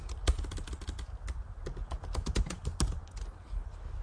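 Computer keyboard typing: a faint, irregular run of keystrokes as a word is typed.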